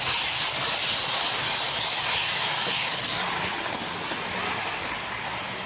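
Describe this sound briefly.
N-gauge model train running along its track, heard from a camera riding on it.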